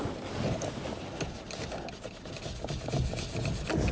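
Hands working push-on earth wire connectors off the back of a car steering wheel. There is rubbing and scraping with a few faint clicks, then a sharp click near the end as a connector comes free.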